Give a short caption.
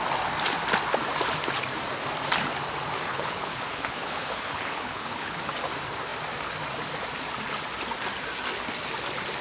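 Shallow forest stream running over rocks.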